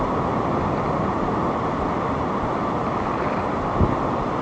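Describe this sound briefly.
Steady wind noise on the microphone over shallow sea water.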